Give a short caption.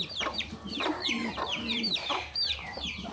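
Flock of chickens feeding: continuous rapid high falling peeps over low clucking. There are a few sharp knocks.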